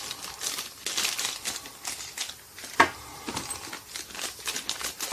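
Small plastic zip-lock bags crinkling faintly as they are handled, with one sharp tap about three seconds in.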